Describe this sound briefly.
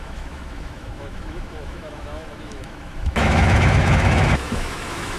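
Wind rumbling on the microphone on open water.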